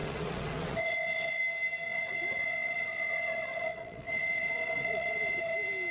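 A steamboat-style whistle sounding in long steady blasts, two pitches together, with a short break in the middle; rushing engine and water noise comes before it.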